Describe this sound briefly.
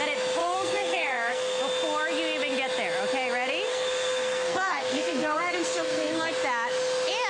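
Bissell Powerglide Lift-Off Pet Vacuum running, its pet tool drawn across fabric upholstery. The dual motor gives a steady whine.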